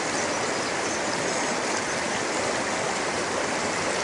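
Shallow river running over rocks in riffles: a steady rushing of water.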